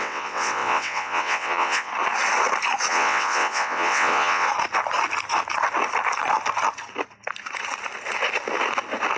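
Close-miked chewing of a mouthful of crunchy shaved ice: a dense, rapid run of crunches that eases briefly about seven seconds in, then resumes.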